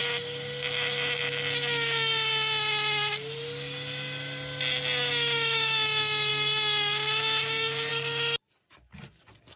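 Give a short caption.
Small hand-held rotary tool with a sanding drum whining steadily as it sands a wooden knife handle, its pitch wavering under load.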